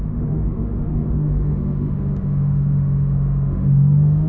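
BMW M4 G82's 3-litre twin-turbo inline-six running through a full titanium valved cat-back exhaust. It holds a steady, loud low hum, then rises in pitch near the end as the engine revs up.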